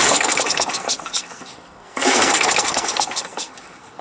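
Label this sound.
lawn mower engine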